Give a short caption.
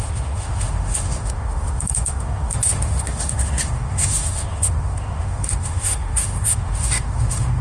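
A blade cutting and scraping away a ring of bark on an ambarella (cóc) branch to girdle it for air-layering: many small irregular scratching clicks over a steady low rumble.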